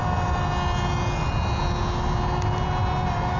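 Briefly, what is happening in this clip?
Small electric RC flying wing's motor and propeller whining at high throttle.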